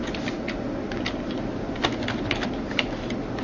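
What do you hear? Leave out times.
Keystrokes on a computer keyboard: irregular clicks of someone typing in short bursts, over a steady low hum.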